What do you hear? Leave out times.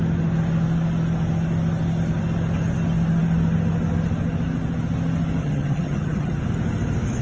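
A fishing trawler's engine running with a steady hum, under a wash of wind and rushing water from rough seas.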